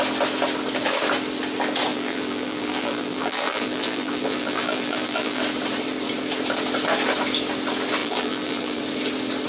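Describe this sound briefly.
Breaded catfish frying in a pot of hot oil: a steady sizzle with scattered pops and crackles, a few sharper ones early on, over a steady low hum.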